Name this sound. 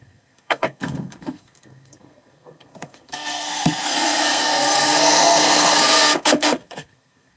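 power drill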